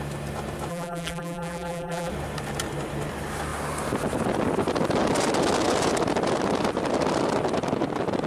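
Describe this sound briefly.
Car engine and road noise droning steadily inside the cabin while driving uphill.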